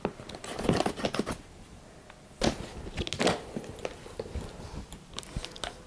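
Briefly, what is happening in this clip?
Handling noise of a hard clarinet case being opened and a clarinet being put together: scattered clicks and knocks with rustling between them.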